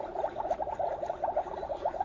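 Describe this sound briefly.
Rapid bubbling, gurgling sound from a Magic Mixies toy cauldron as its contents are stirred with the wand.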